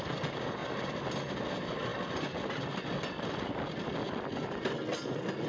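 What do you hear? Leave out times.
Hand-pumped rail cart rolling along the track: its steel wheels rattle and click steadily on the rails.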